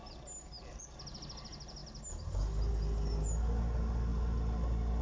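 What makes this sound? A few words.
diesel locomotive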